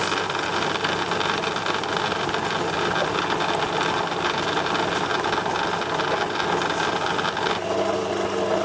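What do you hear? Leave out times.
Small metal lathe running steadily, its motor and spindle gearing giving a constant hum with a light rattle while a short rod is turned down in the collet chuck.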